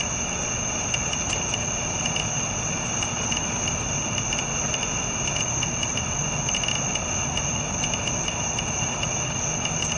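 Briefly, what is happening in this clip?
Steady, high-pitched chorus of night insects trilling without a break.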